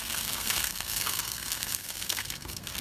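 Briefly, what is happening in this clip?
Close rustling and crinkling with many small clicks, from hands pulling and adjusting a compression stocking on a leg.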